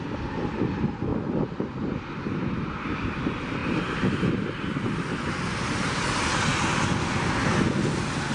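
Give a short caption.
Jet engines of a Southwest Boeing 737 taxiing past.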